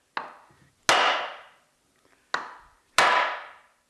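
Hammer blows struck through a piece of wood to drive a seized swivel head off an Elliott 10M metal shaper. Twice a light tap is followed by a heavy blow, and each heavy blow rings on for most of a second. The part is stuck fast and not yet coming free.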